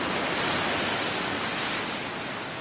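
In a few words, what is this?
ocean waves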